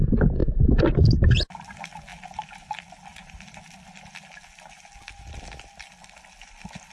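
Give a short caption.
Underwater water noise picked up by a diving camera.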